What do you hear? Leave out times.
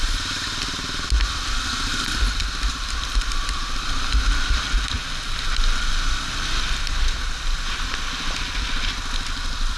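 Motorcycle riding over a rough, rocky mountain track, heard from a camera mounted on the bike: the engine runs under wind noise, with frequent low thuds and rattles from bumps in the road.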